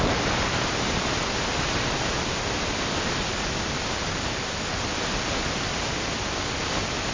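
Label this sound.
wind noise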